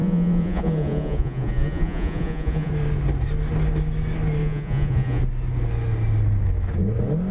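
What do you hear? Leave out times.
Car engine heard from inside the cabin, driven hard on a track: its pitch keeps rising and falling as it revs up through the gears and drops off.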